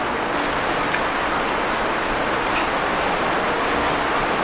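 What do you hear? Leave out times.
A steady, even hiss with a few faint clicks.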